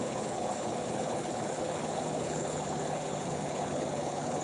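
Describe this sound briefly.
Two washer dryers, a Hotpoint WD440P and a Hoover Nextra, spinning together at high speed with a steady hum and high motor whines.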